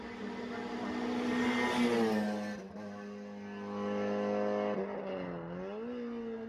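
Rally car accelerating hard past at high revs, loudest about one and a half seconds in as it goes by; the engine note drops and climbs again as it shifts up through the gears.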